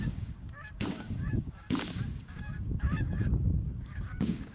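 Shotguns firing at a flock of low-flying geese: four sharp blasts, three in quick succession about a second apart and one more near the end. Geese honk between the shots.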